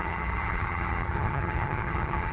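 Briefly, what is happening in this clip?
TM K9C 125 cc two-stroke KZ gearbox kart engine running at racing revs on track, its note climbing and dipping again and again as the kart accelerates down straights and slows for corners, over a constant low rumble.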